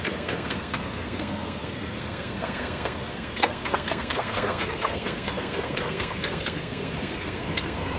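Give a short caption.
River water splashing and trickling.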